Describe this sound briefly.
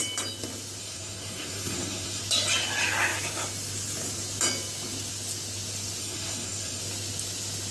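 Chicken nuggets sizzling steadily in hot oil in a metal kadai, with a slotted metal spatula clinking and scraping against the pan as the fully fried nuggets are lifted out.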